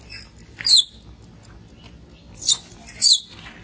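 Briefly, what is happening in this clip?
Baby macaque giving five short, high-pitched squeals, each falling in pitch: the frightened crying of an infant monkey.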